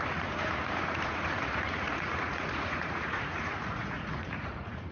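Audience applauding: many people clapping, tapering off near the end.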